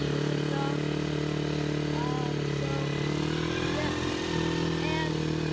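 Single-cylinder four-stroke engine of a 110cc quad (ATV) running steadily under way, its note wavering briefly about three and a half seconds in before settling again.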